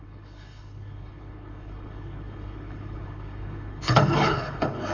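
Metal cookware and a metal slotted spoon clattering and scraping, in a short burst of knocks about three and a half seconds in, over a low steady hum.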